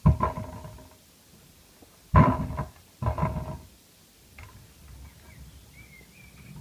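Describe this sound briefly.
Kick scooter hitting the ground.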